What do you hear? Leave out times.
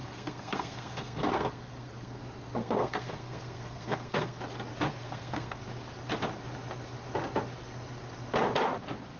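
Pizza-kitchen food-prep sounds.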